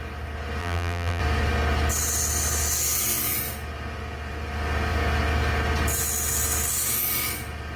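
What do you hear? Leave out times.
Cook's Cat Claw bandsaw blade sharpener running: a steady electric-motor hum.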